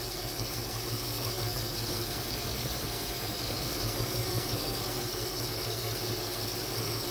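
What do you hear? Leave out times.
Embroidery machine running steadily in the background, stitching a design: an even, continuous mechanical hum with a fast, regular chatter.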